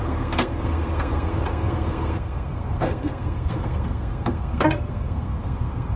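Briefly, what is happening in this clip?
A Freightliner Cascadia's Detroit DD15 diesel idling steadily, with a handful of short sharp clicks and knocks as the trailer is being unhooked.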